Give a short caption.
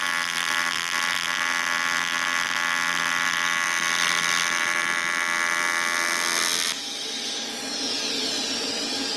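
AC TIG welding arc on aluminium sheet from a YesWelder CT2050.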